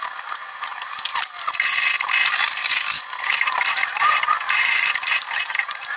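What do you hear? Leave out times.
Leather sewing machine running in short bursts of stitching, with pauses while the bag is repositioned.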